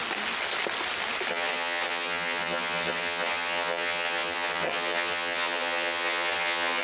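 Light rain pattering on a rock surface: a steady hiss with scattered small drip ticks, and one sharper tap about four and a half seconds in.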